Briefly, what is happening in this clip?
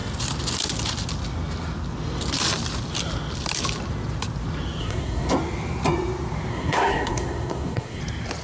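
Irregular sharp clicks and knocks of a stick against a York condenser's top grille and fan blades as the fan is prodded by hand, checking whether the fan motor turns freely or is seized.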